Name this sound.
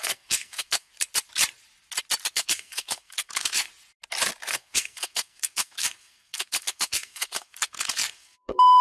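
gun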